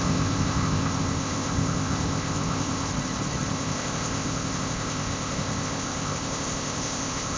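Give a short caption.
Kawasaki Ninja 650's parallel-twin engine running through its stock exhaust at a steady cruise, heard from on board with wind noise.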